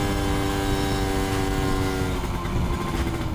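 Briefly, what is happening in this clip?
Suzuki Satria 120cc single-cylinder two-stroke engine running under way at steady revs, with wind rumble on the microphone.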